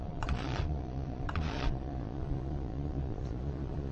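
Steady low rumble inside a car snowed in by a blizzard, with two short hissing swishes about a second apart in the first two seconds.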